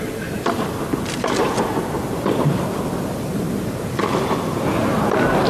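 A tennis rally: sharp pops of the ball off the racket strings and off the court, spaced irregularly, some close together, over a low crowd hush.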